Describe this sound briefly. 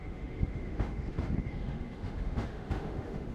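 Hankai Tramway tram no. 711 running past and pulling away on street track, with a low rumble from its running gear.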